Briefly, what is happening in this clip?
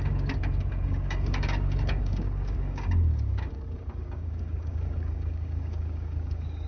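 Engine of an off-road FSO Polonez running as the car drives over a rough dirt track, heard from inside the cabin.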